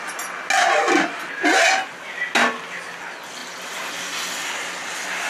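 A metal spoon scraping and knocking against an aluminium pressure cooker four times while stirring rice, then a steady stream of water pouring into the pot from about two-thirds of the way in.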